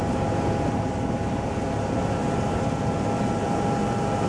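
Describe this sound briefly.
Cabin noise of a Sikorsky S-61N helicopter descending to land: a steady low drone from the main rotor and twin General Electric CT58 turboshaft engines, with several steady whining tones above it, heard from inside the cabin.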